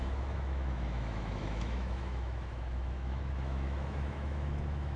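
1983 Mack CF611 fire engine's six-cylinder diesel running under way, a loud steady low drone, with the engine note rising a little near the end.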